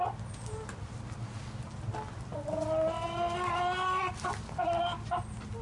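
Chickens calling: a long, drawn-out call followed by a quick run of short clucks, heard twice, with a quieter gap between.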